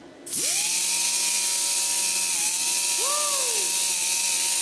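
Air-powered rotary tool with a wire brush wheel starting up about half a second in: a loud hiss of exhaust air and a whine that rises quickly to a steady pitch. It runs for about four seconds as the brush works into upholstery foam, and the pitch dips briefly partway through.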